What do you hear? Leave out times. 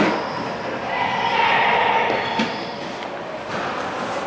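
Indistinct voices in a room, some of them high-pitched, with a few sharp knocks and thuds from the drill on the floor mats.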